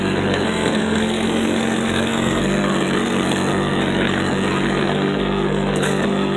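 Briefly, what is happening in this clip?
Heavy diesel machinery running loud and steady: the engines of a large yellow debris-processing machine and a Komatsu excavator working piles of tree debris. The engine note dips slightly a few times and recovers.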